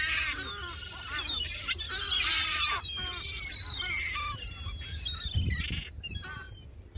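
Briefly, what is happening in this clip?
A flock of gulls calling over food in a dense, overlapping clamour of squeals and yelps.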